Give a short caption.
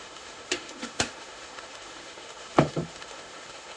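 A pot of chicken and uri (flat bean) curry simmering on a gas hob, with steady bubbling.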